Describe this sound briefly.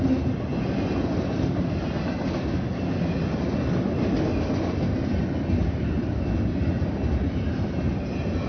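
Double-stack container freight train rolling past: a steady rumble and rattle of steel wheels on the rails, with no break in it.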